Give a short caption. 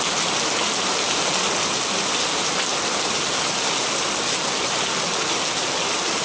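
A steady, even hiss like falling rain, unchanging throughout, with no separate strokes or knocks.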